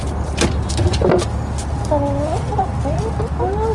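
Hens clucking in several short, low, curving calls through the second half, after two sharp knocks in the first part, the louder one a little over a second in.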